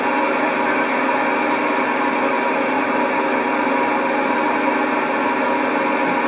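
Steady static hiss from a CB radio receiver's speaker, tuned to an open channel with no station transmitting.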